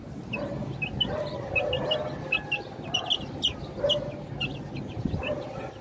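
Young chickens peeping in a wire-mesh cage: a steady run of short, high chirps, about three a second.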